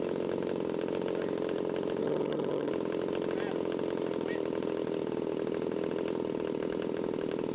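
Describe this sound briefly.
VVRC 20cc gasoline twin engine of a large RC model plane running in a pre-flight run-up, its revs dipping and rising several times and climbing higher.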